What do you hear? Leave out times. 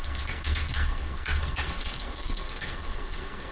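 Computer keyboard typing.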